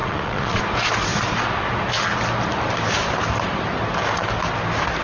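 Dog's paws crunching and scuffing in thin fresh snow as it moves and noses about, irregular crackly steps with a few sharper clicks in the second half.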